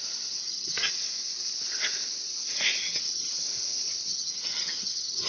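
Steady high-pitched drone of insects in wet hillside vegetation, with a few brief sharper sounds, and footsteps on a dirt track starting near the end.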